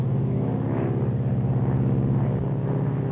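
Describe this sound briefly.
Lockheed Super Constellation's four radial piston engines and propellers droning steadily in flight, with a fine pulsing beat.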